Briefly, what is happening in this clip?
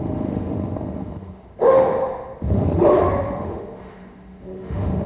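Golden retriever growling with a plush toy held in its mouth: four drawn-out growls.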